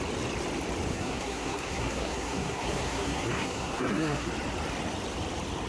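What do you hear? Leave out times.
Rushing whitewater in a man-made slalom channel: a steady rush of fast water pouring through the concrete course.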